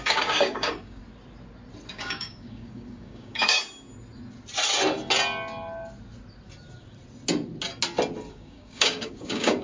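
Irregular metallic clinks and knocks as a circular-saw blade's arbor nut is tightened on a table saw with a wrench and the blade is handled. One clink about four and a half seconds in rings on briefly.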